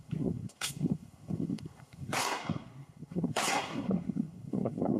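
Two loud handgun shots about a second and a quarter apart, each trailing off in an echo, with fainter knocks and rumble around them.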